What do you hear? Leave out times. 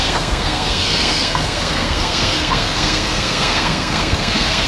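Steam locomotive working slowly past with a train of wagons.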